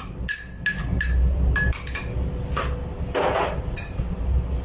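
Spoon tapping and scraping against a small container and the rim of a bowl as flour is knocked out into the larger bowl: a quick series of light clinks, about ten of them, stopping about four seconds in.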